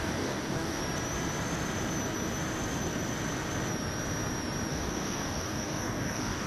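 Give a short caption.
Electric motor and propeller of an FPV Raptor model plane whining high and steady, heard from the onboard camera over a rush of wind.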